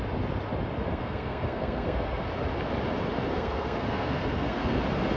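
High-speed passenger catamaran running past at speed: a steady rushing of its engines and wake, mixed with wind on the microphone.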